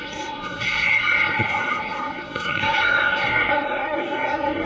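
Church bells ringing, with fresh strikes about a second in and again near three seconds, their tones hanging on between strikes.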